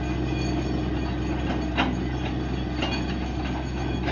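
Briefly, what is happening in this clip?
Truck-mounted borewell drilling rig running: a steady heavy engine and compressor drone with irregular metallic clanks and knocks from the drill string at the wellhead.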